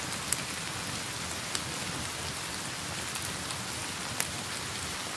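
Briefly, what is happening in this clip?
Steady rain falling, mixed with the crackle of a fireplace fire.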